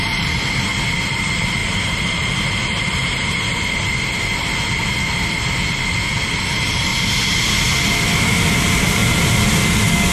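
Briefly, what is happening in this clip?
F-16 fighter jet's turbofan engine running at ground idle.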